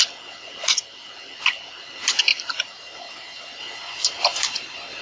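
Computer keyboard keystrokes, a few separate key taps with a quick run of about five strokes in the middle.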